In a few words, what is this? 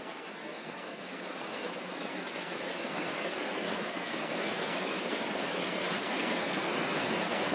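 rain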